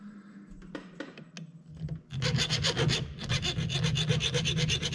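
Steel hand file rasping across the end of the splines on a 12-bolt Chevy pinion gear, dressing a spline that is mushed at the end so the pinion yoke will slide on. A few light scrapes, then from about two seconds in a run of quick short strokes with a brief pause.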